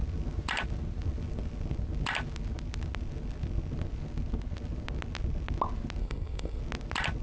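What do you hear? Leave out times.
Scattered small clicks and taps over a faint steady hiss, with four louder, slightly longer clacks coming in two pairs.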